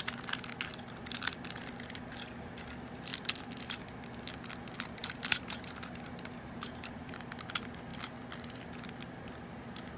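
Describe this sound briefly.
Clicks, snaps and plastic rubbing of a vintage G1 Transformers Hot Rod toy being handled and transformed, its parts swinging and clicking into place in irregular bunches. A steady low hum lies underneath.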